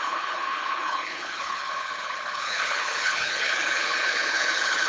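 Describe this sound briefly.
A blow dryer switched on and running steadily, blowing wet acrylic paint across a canvas.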